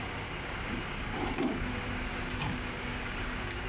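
Heavy vehicle engines running steadily during a crane lift of a mixer truck, with a brief loud knock about one and a half seconds in and a steady hum joining just after it.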